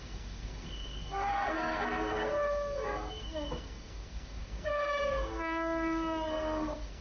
Mladinska, Maribor, Slovenia - late night creaky lullaby for cricket/10
cricket outside, exercising creaking with wooden doors inside
17 August 2012